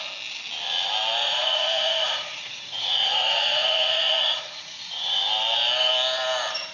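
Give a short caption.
Battery-operated toy water buffalo playing its recorded animal call through its speaker.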